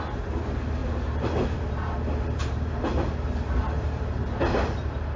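Tenryu Hamanako Railroad TH9200 diesel railcar running along the line, heard from inside the car: a steady low engine and running drone, with a clack from the wheels on the rail about every one and a half seconds.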